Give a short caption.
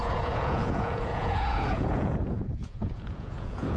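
Mountain bike tyres rolling fast over a packed-dirt track, with wind rushing over the helmet camera's microphone.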